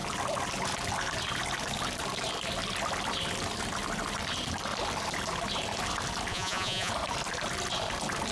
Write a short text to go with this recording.
Ambiente del patio de la Casa Invisible, Centro Cultura de Gestion Ciudadana